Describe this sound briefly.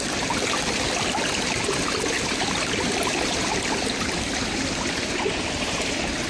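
A small stream or brook babbling steadily as a faint, even rush of running water, with an occasional faint click.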